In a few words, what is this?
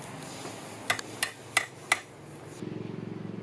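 hammer and chisel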